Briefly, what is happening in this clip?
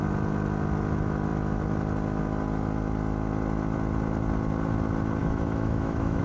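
Yamaha XSR 125's single-cylinder four-stroke engine running at road speed through its stock exhaust, heard from the rider's seat.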